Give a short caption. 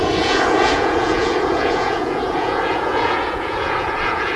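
Gas turbine of a large thrust-vectored RC sport jet in flight, whining steadily as it manoeuvres.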